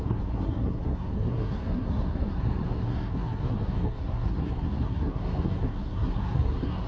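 Steady wind buffeting the microphone of a handlebar-mounted camera on a road bike riding at speed.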